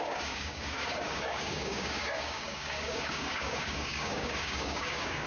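Pressure-washer jet hissing as it sprays water against the truck's cab panels, with a steady low hum underneath.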